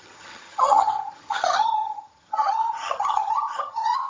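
A person laughing in several high-pitched bursts, starting about a second in.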